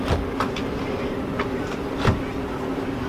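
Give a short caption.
Hot hard candy being pulled by hand over a metal wall hook, with scattered short clicks and soft knocks as it is handled.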